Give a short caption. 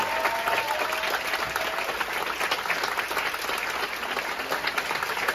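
Theatre audience applauding steadily, a dense crackle of many hands clapping.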